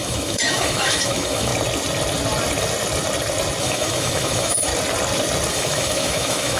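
Chopped tomato-onion masala sizzling softly as it fries down in oil in a steel pan, with one clink of the stirring spoon against the pan about half a second in.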